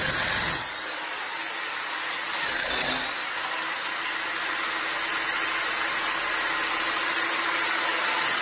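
Bosch 16 kg electric breaker hammer on a Makinex trolley, hammering steadily as its wide tile-smasher chisel head is pushed under ceramic floor tiles to lift them off the floor.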